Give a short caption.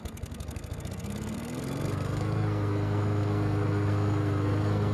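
Yard Machines push mower's small four-stroke engine running slowly just after starting.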